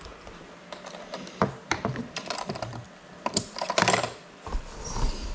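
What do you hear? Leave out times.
Handling noise from gear being moved and set down on a hard tabletop right beside the landed FPV drone's camera.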